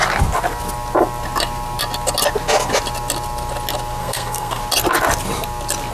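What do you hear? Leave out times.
Irregular small clicks, clinks and rattles of metal parts and hand tools being handled while an aluminium instrument chassis is reassembled, a few louder knocks among them, over a faint steady hum.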